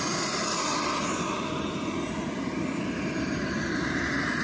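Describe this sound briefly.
Model jet turbine running at idle: a steady high whine over a rushing exhaust, swelling and easing a few times.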